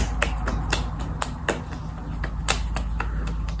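Hands patting a liquid toner into facial skin: light, irregular slaps of palms and fingertips against the face, a few a second.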